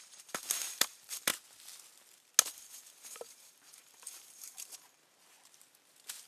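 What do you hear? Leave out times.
Hatchet chopping a dry branch against a wooden block.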